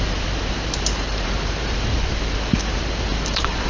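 A few faint computer mouse clicks scattered over quiet room tone.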